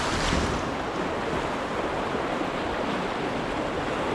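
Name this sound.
stream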